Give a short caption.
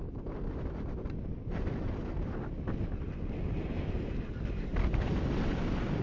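Airflow of a paraglider in flight rushing over the camera's microphone, a continuous buffeting roar.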